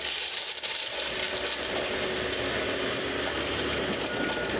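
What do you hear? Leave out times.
Caterpillar 312C hydraulic excavator running steadily as its bucket tears down a wooden building, with continuous crunching and cracking of splintering wood and debris over the engine.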